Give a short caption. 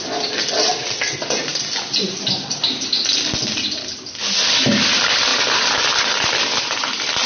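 Chopped garlic and spring onion sizzling in hot oil in a wok, stirred with a metal spatula that scrapes and clicks against the pan.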